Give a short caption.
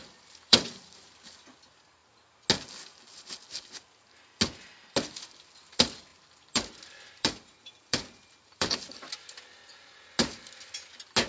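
Hand tool striking a car's sheet-metal body again and again to cut an access hole to the transmission: a few scattered blows.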